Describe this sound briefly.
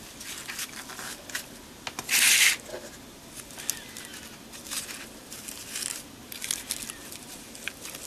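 Paper flowers and lace crinkling and rustling as they are handled and pressed onto a handmade card.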